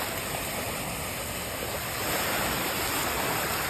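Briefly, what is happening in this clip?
Small waves washing in over a weedy, rocky shoreline.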